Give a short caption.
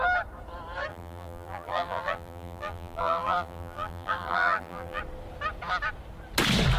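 Repeated goose honking.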